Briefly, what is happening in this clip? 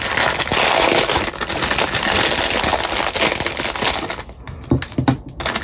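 Packaging crinkling and rustling as a small kit is unwrapped by hand.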